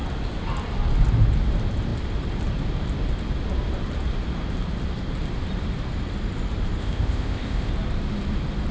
安祥公園, Da’an Dist., Taipei City - in the Park
in the Park, Bird calls, Raindrop sound, Thunder, Thunderstorm coming to an end